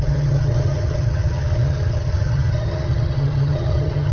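2012 Jaguar XKR's 5.0-litre supercharged V8 idling with a steady low rumble.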